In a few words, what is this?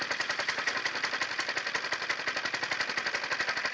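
lawn mower engine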